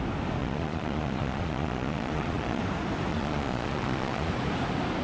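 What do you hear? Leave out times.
Ocean surf breaking and washing through the shallows, a steady rushing noise.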